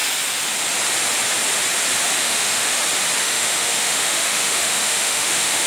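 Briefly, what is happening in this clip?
Waterfall rushing over rocks, a loud, steady hiss of falling water.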